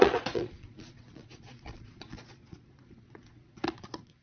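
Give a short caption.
Ground black pepper shaken from a tin shaker over meat in a plastic-lined slow cooker.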